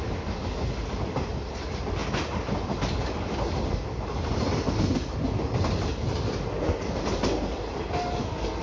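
Passenger train coach running at speed, a steady low rumble and rush of air with wheels clicking over rail joints now and then, heard at the coach's open door.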